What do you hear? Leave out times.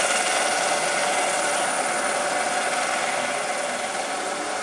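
Light helicopter running and lifting off.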